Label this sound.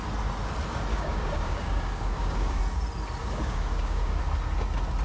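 boat engine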